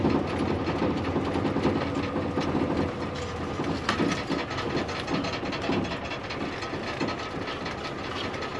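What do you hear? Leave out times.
Inside a semi-truck cab: the diesel engine runs steadily at low speed while the cab and trailer rattle and clatter over a rough gravel quarry road.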